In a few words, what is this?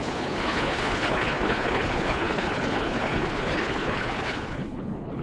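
ocean waves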